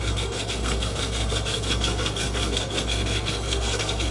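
Coarse 80-grit KME sharpening stone scrubbed back and forth along a CPM MagnaCut knife edge in quick, even strokes, raising a burr on the blade.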